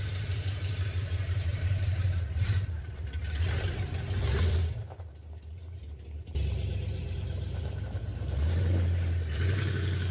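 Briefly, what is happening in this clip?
A motor vehicle's engine running and pulling as it drives.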